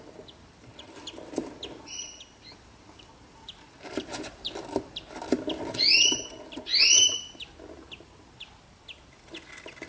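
Budgies in a nest box calling: a string of short, faint, high peeps with three louder, longer calls about one and a half, five and a half and six and a half seconds in, over soft rustling and scuffing in the nest box.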